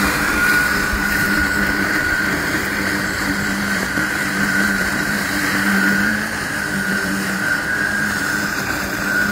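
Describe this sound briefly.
Mammotion LUBA 2 robotic lawn mower driving and cutting grass: its electric motors give a steady whine, a low hum under a higher wavering tone.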